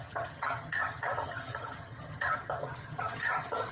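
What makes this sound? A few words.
frying pan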